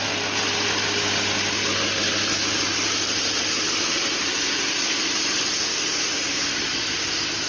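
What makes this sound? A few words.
diesel engine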